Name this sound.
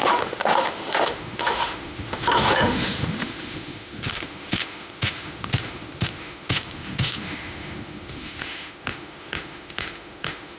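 plastic bag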